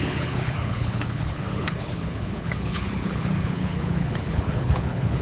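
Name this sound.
traffic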